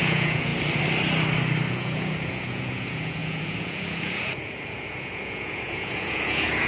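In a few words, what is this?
traffic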